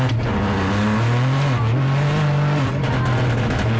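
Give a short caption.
Opel Corsa Rally4's turbocharged three-cylinder engine, heard loud inside the cabin, pulling hard in the low gears. The revs climb and drop back again several times as the car accelerates out of a slow section.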